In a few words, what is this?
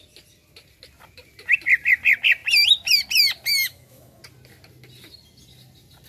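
leafbird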